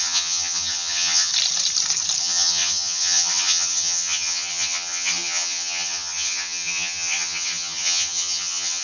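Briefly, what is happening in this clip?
Spices and vegetables frying in hot oil in a pan.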